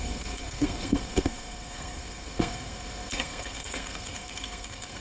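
A few faint computer keyboard key presses, scattered over near silence.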